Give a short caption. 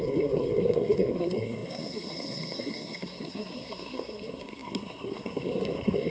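Scuba diver's regulator heard underwater.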